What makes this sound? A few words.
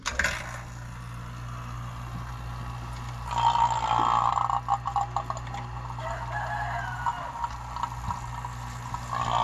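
vacuum pump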